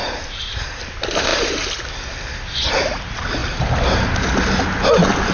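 Creek water splashing and sloshing as a hooked smallmouth bass is fought at the surface and brought to hand, with irregular splashes getting louder toward the end.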